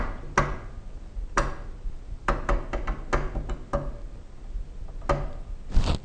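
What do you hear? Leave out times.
Scattered small metallic clicks, clinks and taps of hand tools working on a mini bike's clutch band brake arm and cable. The brake adjustment is being opened up so the band stops rubbing the clutch drum.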